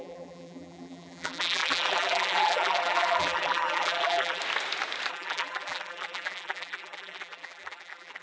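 The last sung chord of a men's a cappella group dies away in a reverberant hall. About one and a half seconds in, the audience breaks into applause with a few shouts, and the applause fades gradually toward the end.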